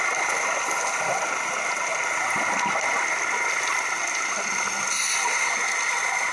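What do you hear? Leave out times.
Scuba diver's regulator heard through an underwater camera housing.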